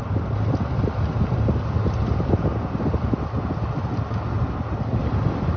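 Wind buffeting the microphone from a moving car, over steady road noise from the car.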